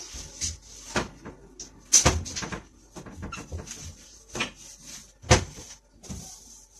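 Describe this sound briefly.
Kitchen cleaning at a stainless steel sink: scattered knocks and clatters of items being picked up and set down.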